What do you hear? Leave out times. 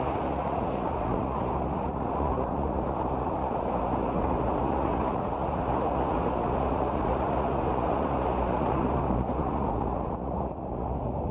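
Onboard-camera sound of the S800 FPV flying wing in flight: steady wind rush over its electric motor and propeller, with a faint steady motor tone.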